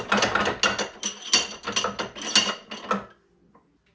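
Steel tape measure blade being pulled out, a rapid rattling clatter of many quick clicks that stops after about three seconds.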